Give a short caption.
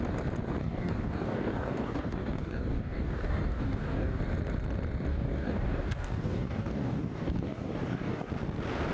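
Heavy wind noise on the microphone over a 200 cc single-cylinder motorcycle engine running steadily at speed, around 70 km/h.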